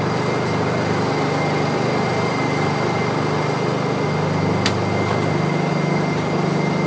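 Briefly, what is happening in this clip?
Two paralleled Honda EU2000i inverter generators running steadily in eco mode with no load.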